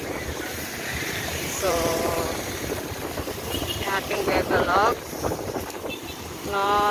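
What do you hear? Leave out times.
Outdoor street noise: wind buffeting the microphone over a steady rumble of traffic on a wet road, with a few brief snatches of voice.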